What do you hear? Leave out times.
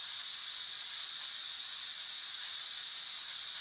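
Artificial white noise: a steady, unchanging high-pitched hiss with almost nothing in the low end.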